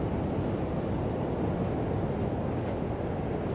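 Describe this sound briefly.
Strong storm wind buffeting a tent, heard from inside as a steady, loud, low rumble.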